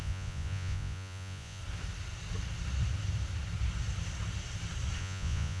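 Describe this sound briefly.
Wind buffeting the microphone in a low, uneven rumble, over the fainter hiss of surf washing onto rocky shoreline.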